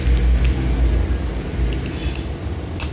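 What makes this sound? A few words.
rumble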